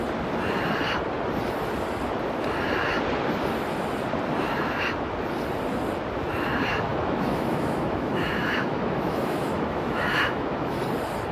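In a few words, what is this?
breathing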